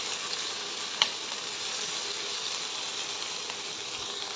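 Diced paneer and vegetables sizzling in ghee in a kadhai as they are stirred with a spatula, with one short sharp click about a second in.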